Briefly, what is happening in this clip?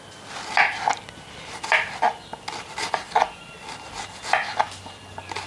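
Knife slicing an onion, in separate unhurried cuts.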